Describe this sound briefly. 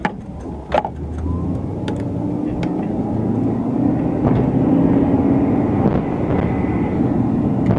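A car accelerating away after a turn, heard from inside the cabin: engine and road noise swell steadily as the engine note climbs.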